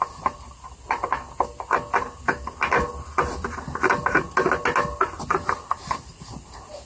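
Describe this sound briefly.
New oil filter being screwed on by hand onto a Kawasaki Mule 4010 engine: a quick run of small clicks and rubbing as the hand turns it. A few short bursts of rustling noise follow later.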